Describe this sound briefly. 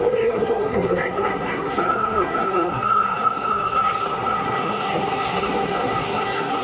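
BART rapid-transit train pulling into the station on a curve, wheels squealing with a steady high tone over the rumble of the cars.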